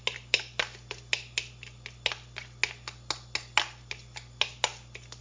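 A metal fork clicking and tapping against a clear plastic food-storage container as mashed avocado is stirred in it: quick, irregular taps, about four a second.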